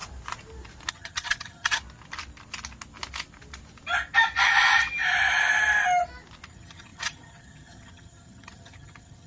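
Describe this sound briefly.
Rubik's cube layers clicking and clattering as they are turned by hand, in quick irregular runs.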